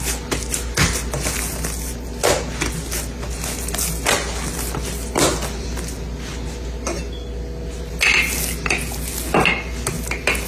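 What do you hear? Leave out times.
Scattered kitchen knocks and clinks: a metal spoon clinking against a small metal cup and a mixing bowl while filling is scooped, among dull knocks of hands and utensils on the countertop, about a dozen separate strikes.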